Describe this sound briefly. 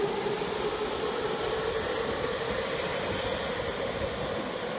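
Tokyu 5000 series electric train pulling out of the station. Its inverter and traction-motor whine climbs steadily in pitch as it accelerates, over the rumble of the wheels.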